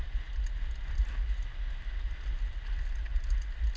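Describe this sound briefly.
Downhill mountain bike ridden fast over a loose, rocky trail, heard from a helmet-mounted camera: a steady rush of wind on the microphone with the rattle and crunch of tyres and bike over stones.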